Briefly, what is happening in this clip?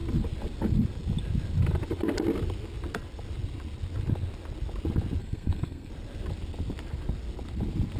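Bicycle rolling over a bumpy dirt forest trail: irregular low rumbling and knocking.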